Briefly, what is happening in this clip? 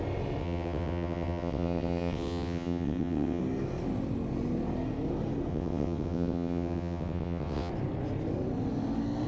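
2017 Honda Grom's small single-cylinder engine with stock exhaust, ridden around in circles, revving up and down over and over as the throttle is worked.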